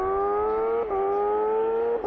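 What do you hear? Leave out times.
Kawasaki Ninja H2R's supercharged inline-four engine accelerating hard up through the gears.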